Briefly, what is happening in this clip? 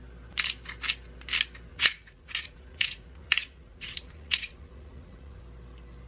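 Pot of noodle soup simmering on an induction hob over a steady hum.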